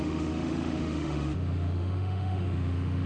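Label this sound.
chainsaw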